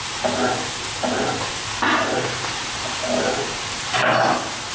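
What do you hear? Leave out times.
Chicken livers, hearts and onions frying in olive oil on high heat make a steady sizzle. A few soft strokes of a knife slicing poached pear on a wooden cutting board come over it.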